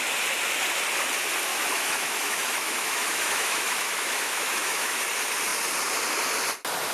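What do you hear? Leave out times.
Rushing water of a small rocky waterfall and stream, tumbling over boulders in a steady, loud rush.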